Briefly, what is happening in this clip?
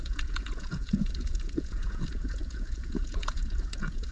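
Underwater sound picked up by a camera held below the surface on a reef.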